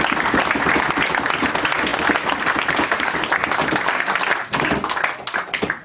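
Audience applauding. The clapping is dense at first, then thins to a few scattered claps over the last second and a half and dies away.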